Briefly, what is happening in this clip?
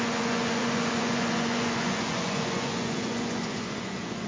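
Cummins QSK50-G4 diesel generator set running steadily at 1800 rpm under heavy load, close to its 1500 kW rating, heard inside its enclosure: a loud, constant drone with a thin high whine above it.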